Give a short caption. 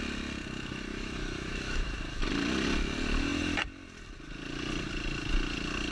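Dirt bike engine running under throttle on a rocky trail climb, with clatter from the bike over stones.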